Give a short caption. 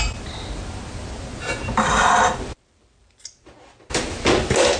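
A metal fork clinks against a small ceramic bowl.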